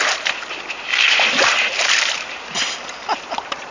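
Hooked whitefish splashing and thrashing at the water's surface near the shelf-ice edge. The splashing is loudest in a burst about a second in and dies away after a couple of seconds.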